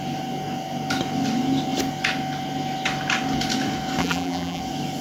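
A few faint, irregular clicks, about one a second, from someone working at a computer, over a low steady background hum with a thin steady tone.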